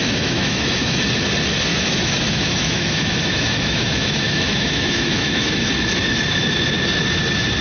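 Freight cars of a passing freight train rolling by at speed: a steady loud rumble and rattle of steel wheels on rail, with a steady high whine running over it.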